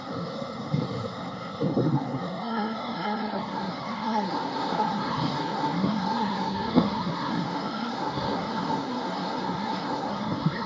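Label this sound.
model jet engine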